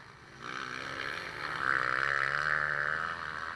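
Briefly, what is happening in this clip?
Motocross dirt bikes racing past on the track, their engines revving up and down through gear changes. It swells loudly several times as bikes come close, with quieter stretches of distant engines between.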